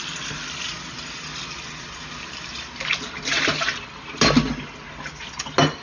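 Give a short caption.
Kitchen tap running as the stainless steel mixer bowl is rinsed out.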